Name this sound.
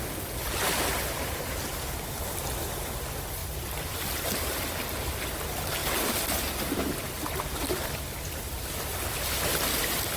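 waves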